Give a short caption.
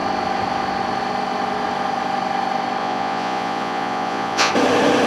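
Wheel loader's diesel engine running steadily.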